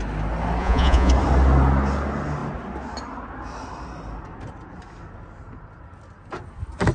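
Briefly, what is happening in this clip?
Road vehicles passing by, each a low engine hum with tyre noise that swells and fades, about three in turn, with a few sharp metallic clinks of tools on the car in between.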